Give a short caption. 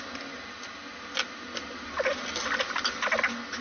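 Handling of a disassembled laptop hard drive and its small parts on a silicone work mat.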